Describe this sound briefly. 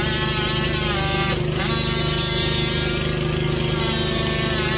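Boom lift's engine running steadily.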